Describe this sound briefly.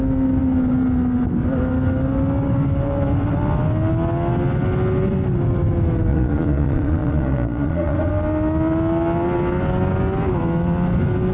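2008 Suzuki GSX-R600's inline-four engine screaming at high revs under racing load. The pitch rises and falls with the throttle, drops sharply several times at gear changes, and runs over a heavy rush of wind.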